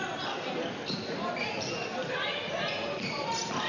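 Basketball being dribbled on a hardwood court in a large indoor hall, with faint players' calls and crowd voices in the background.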